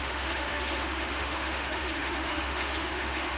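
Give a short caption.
Antonio Carraro TRX 9900 tractor engine running steadily under load while its rear rotavator churns the soil. A few sharp clicks stand out now and then over the steady low hum.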